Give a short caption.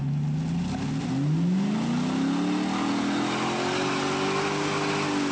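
Lifted Chevrolet Silverado Z71 pickup's engine revving hard as the truck claws out of mud, its tyres spinning and throwing dirt and mud.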